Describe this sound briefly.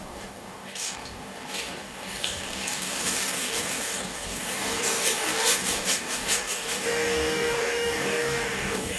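StylePro battery-powered makeup brush spinner whirring with a brush spinning in its bowl of cleaning liquid.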